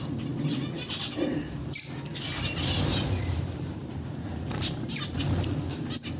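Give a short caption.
Zebra finches chattering with quick runs of short, repeated high-pitched notes, mixed with wing flutters and sharp taps as the birds hop and flap about a pot of seed.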